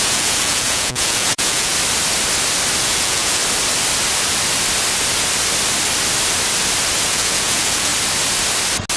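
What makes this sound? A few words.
static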